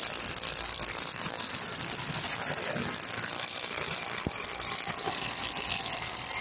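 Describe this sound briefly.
Gas string trimmer running at high speed.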